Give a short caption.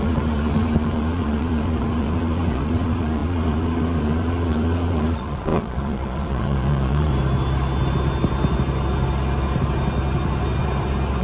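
Heavy diesel truck engine pulling under load, heard from inside the cab, with a high turbo whistle that rises and holds with the revs.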